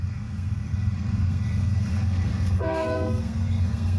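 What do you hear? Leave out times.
Diesel freight locomotive sounding its horn in the grade-crossing signal: long, long, short, long.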